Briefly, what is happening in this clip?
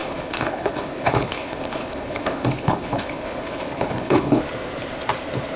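Irregular light clicks and taps of a thin sheet-metal frame being pried and unclipped from the edge of an LCD panel with a small hand tool.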